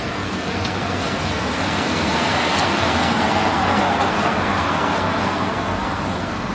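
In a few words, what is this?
vehicle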